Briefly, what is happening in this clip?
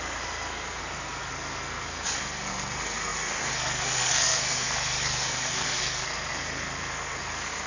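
A vehicle engine running steadily at idle.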